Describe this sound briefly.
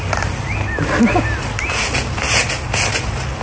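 Seed being poured from a paper bag into a hand-held spreader bag.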